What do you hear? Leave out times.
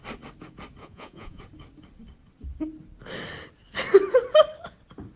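Tabby cat licking with its tongue out.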